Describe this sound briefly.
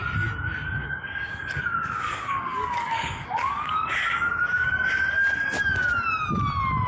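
Fire apparatus siren wailing.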